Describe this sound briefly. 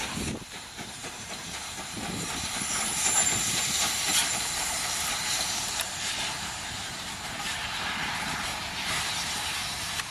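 A steam locomotive hauling a train of coaches past, its wheels running on the rails, with a little steam hiss.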